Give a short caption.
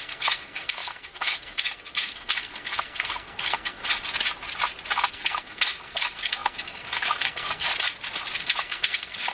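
Dogs eating from food bowls: a fast, irregular run of chewing and licking clicks.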